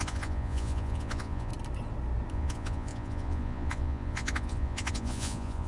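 Typing on an iPhone's on-screen keyboard: about a dozen light clicks at an irregular pace, a few in quick succession.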